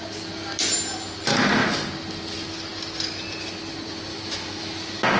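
Three sharp metal knocks and clanks, about half a second in, just after, and a louder one near the end, as metal flange discs and a knurled knob are handled and fitted on the spindle of a coil winding machine. A steady low hum runs underneath.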